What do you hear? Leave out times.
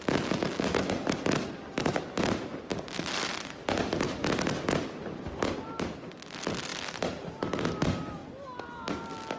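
Aerial fireworks going off in a dense, continuous run of bangs and crackles, with people's voices calling out over them.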